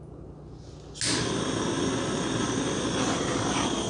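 Handheld butane torch lit with a sharp click about a second in, then a steady hissing flame, used to pop air bubbles in wet acrylic pouring paint.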